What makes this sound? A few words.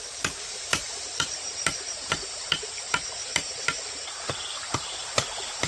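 strikes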